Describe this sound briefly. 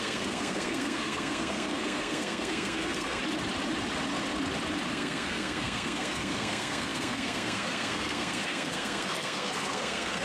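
Steady running noise of a miniature railway train carrying its passengers along the track: wheels on the rails making an even hiss that does not let up.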